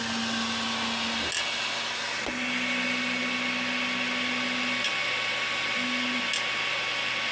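Creality Ender 6 3D printer homing: its stepper motors whine steadily in three separate moves, with a few sharp clicks between them, over a constant machine hum.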